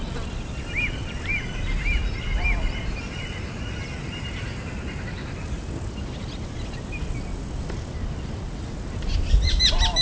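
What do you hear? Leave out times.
Wild birds calling in African savanna.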